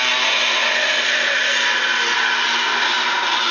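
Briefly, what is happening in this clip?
Pneumatic reciprocating air saw cutting through a rusty steel car door, running steadily in two long runs.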